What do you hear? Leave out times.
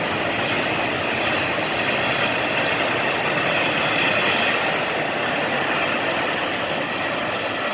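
Freight train cars rolling past.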